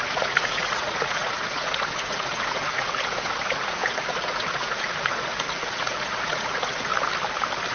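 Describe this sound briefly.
Small stream flowing over rocks: a steady babbling, thick with tiny splashes and gurgles.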